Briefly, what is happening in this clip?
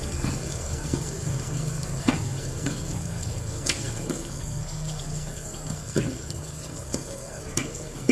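Popcorn kernels popping in a lidded electric hot pot: scattered sharp pops at irregular intervals over a steady hiss, as the pot fills with popped corn.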